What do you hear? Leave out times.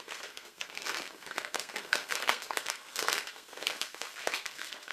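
Crinkling and crackling handling noise.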